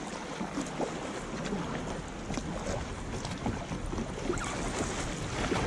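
Water splashing and lapping around a kayak on the sea, in many small irregular splashes, with wind rumbling on the microphone that grows louder near the end.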